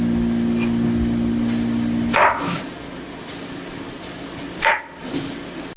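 Chef's knife cutting through small red potatoes onto an end-grain wooden cutting board: two sharp chops about two and a half seconds apart, the first about two seconds in.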